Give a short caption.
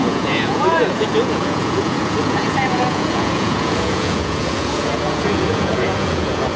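Busy outdoor ambience: background voices over the steady hum of vehicle engines running.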